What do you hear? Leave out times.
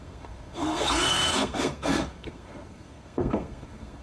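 Cordless drill-driver driving screws through an aluminium strap into a ply panel.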